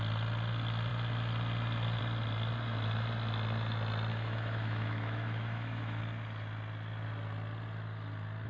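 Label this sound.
tractor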